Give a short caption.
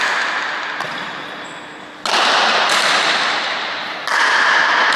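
Rally of paleta cuir pelota: the leather ball struck by wooden paletas and smacking off the court walls.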